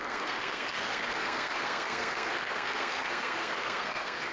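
Audience applauding at the end of a lecture, the clapping swelling up right away, holding steady, and tapering off near the end.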